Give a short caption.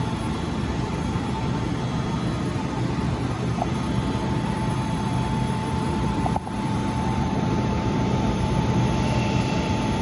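BLOHM Precimat CNC creep-feed surface grinder running.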